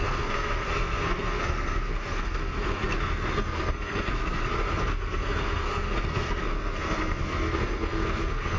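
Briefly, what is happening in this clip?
Triumph Speed Triple's three-cylinder engine running steadily at cruising speed under a steady rush of wind over the bike-mounted camera.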